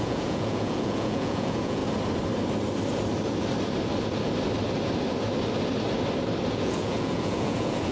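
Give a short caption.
Steady road noise of a vehicle driving at highway speed, heard from inside the cabin: a constant low rumble and hiss of tyres and wind, with no change through the stretch.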